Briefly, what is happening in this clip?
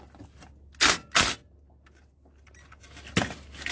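Scattered sharp clicks and knocks of hands working on the fuse box's plastic housing and wiring as the wires are taken off the old main fuse, over a faint steady low hum.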